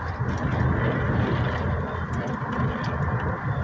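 Strong wind and rain heard through a closed window: a steady low rush, with scattered light ticks of rain on the glass.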